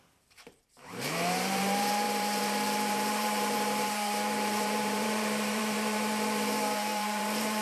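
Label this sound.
orbital sander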